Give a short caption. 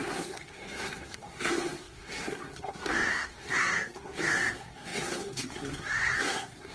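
Hand-pulled wooden butter churn (madhani) turning in a clay pot of curd: a rhythmic churning sound, one pulse with each pull of the rope, as the butter granules gather into a lump. Short, louder calls come now and then over it.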